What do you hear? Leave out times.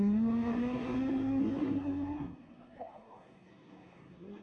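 Rally cars run one after another on a tarmac stage. Their engines rev up hard and drop back over and over through gear changes and corners. Among them are a red Volvo 900-series saloon and a white Opel Kadett E hatchback.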